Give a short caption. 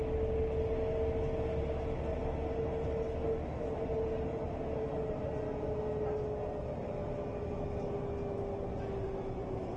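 Mercedes-Benz O345 city bus under way: the diesel engine hums steadily under the whine of its ZF 4HP-500 automatic gearbox.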